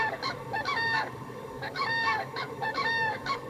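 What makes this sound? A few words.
birds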